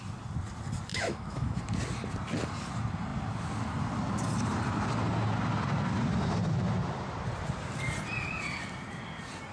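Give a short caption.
Wind buffeting the microphone outdoors.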